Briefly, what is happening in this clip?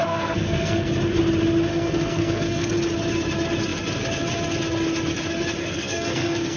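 Heavy farm machinery at work on a maize harvest: the diesel engine and chopping of a Claas Jaguar forage harvester, with a Fendt tractor and forage wagon running alongside.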